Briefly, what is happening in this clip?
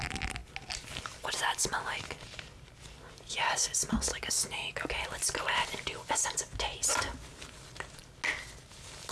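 Close-up whispering with short pauses, mixed with occasional small clicks and taps as glass perfume bottles are handled in gloved hands.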